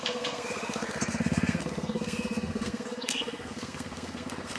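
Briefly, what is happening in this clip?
A motor vehicle's engine passes.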